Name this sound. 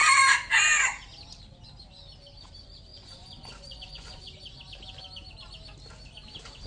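rooster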